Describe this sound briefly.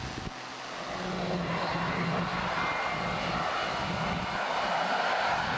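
The Rolls-Royce Avon turbojet of a BAC Lightning F.6 on a static ground run.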